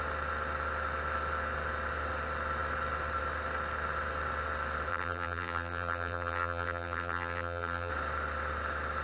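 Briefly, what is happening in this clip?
Paramotor engine and propeller running steadily at constant cruise throttle in level flight, a continuous droning hum with no change in pitch.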